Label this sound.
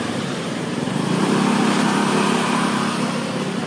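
motor vehicle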